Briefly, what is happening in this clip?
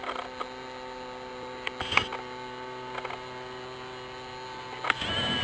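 Titan ZG20 20 cc two-stroke petrol engine of a radio-controlled Piper J3 Cub model aeroplane, droning steadily in flight, its pitch shifting a little now and then.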